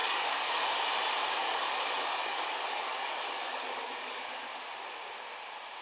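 A passing train's running noise, a steady rushing sound that fades away from about halfway through as the train moves off.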